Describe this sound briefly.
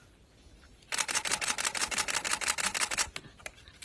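Rapid bursts of camera shutter clicks from a camera on continuous shooting, in four runs.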